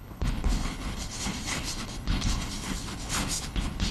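Chalk writing on a chalkboard: faint scratching strokes broken by sharp taps of the chalk against the board, starting about half a second in.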